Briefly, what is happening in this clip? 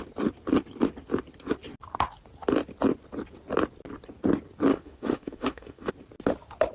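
Close-miked biting and chewing of a crumbly chalk-like lump.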